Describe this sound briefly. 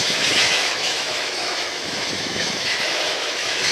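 Loaded tank cars of a freight oil train rolling past: the steady noise of steel wheels on rail, with faint clicks of wheels over the rail joints.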